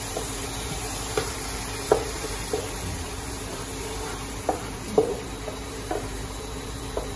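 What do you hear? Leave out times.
Chopped vegetables and tamarind paste sizzling in a nonstick frying pan as a spatula stirs them, with scattered light knocks and scrapes of the spatula against the pan.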